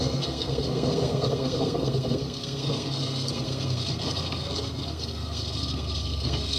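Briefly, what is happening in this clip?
Utility vehicle's engine running as it drives across rough ground.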